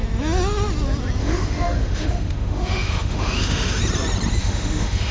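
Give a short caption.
Traxxas E-Revo electric RC monster truck's motors whining as it is driven, the pitch rising and falling again and again as the throttle is worked, over a steady low rumble.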